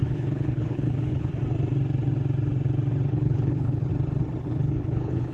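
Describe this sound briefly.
Engine of a road vehicle running steadily at travelling speed, a constant hum over road noise.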